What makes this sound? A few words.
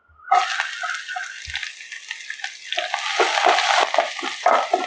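frying food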